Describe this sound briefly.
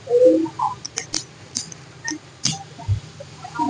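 Buttons on a handheld phone-repair programmer box clicking under a finger as a Wi-Fi password is typed in: irregular single presses.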